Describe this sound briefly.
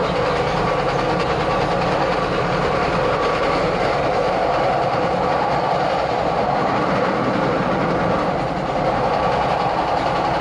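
A 1992 Morrison-Knudsen 3200-series subway car, heard from inside, running steadily at speed: continuous wheel-on-rail rumble with a steady hum from its General Electric 1262A4 traction motors.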